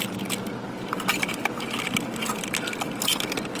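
Light, irregular metallic clicks and clinks from handling the wire connectors and metal parts of a turbo broiler's lid, the sharpest click about three seconds in.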